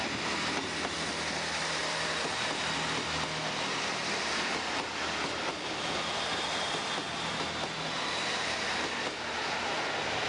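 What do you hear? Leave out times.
British Rail Class 158 diesel multiple unit approaching and passing.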